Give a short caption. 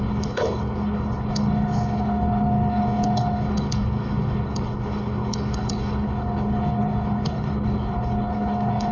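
Computer keyboard and mouse clicks.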